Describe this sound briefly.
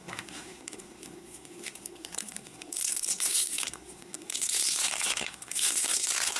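A baseball card pack's wrapper crinkling and tearing open.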